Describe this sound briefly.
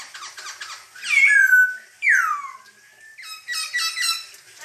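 Caged black-throated laughingthrush (poksay hongkong) singing loudly and busily.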